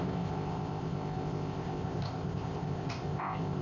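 Steady mechanical hum holding the same low tones throughout, with a few faint clicks and a brief soft vocal sound a little after three seconds in.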